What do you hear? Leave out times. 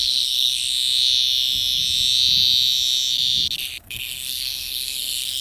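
Cicadas buzzing.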